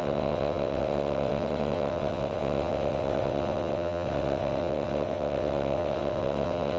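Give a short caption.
A HobbyZone Super Cub RC plane's electric motor and propeller running steadily in flight, heard up close from a camera on the plane, with air rushing past. The pitch shifts slightly a couple of times.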